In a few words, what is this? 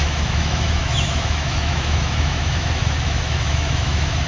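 ambient noise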